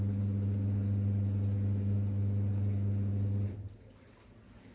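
A loud, steady low machine hum, like an electric motor or appliance running, which cuts off suddenly about three and a half seconds in, leaving quiet room tone.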